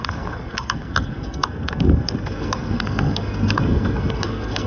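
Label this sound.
footsteps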